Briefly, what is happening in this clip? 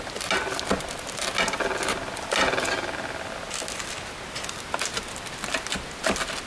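Toasted flatbread pizza crust crunching and crackling as a long rocker-style cutting blade is pressed down through it onto a wooden board.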